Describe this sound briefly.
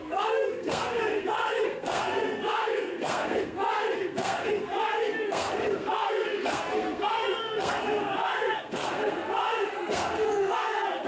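A large crowd of mourners performing matam: many hands striking bare chests together in a steady beat of sharp slaps, under the massed shouting of the crowd.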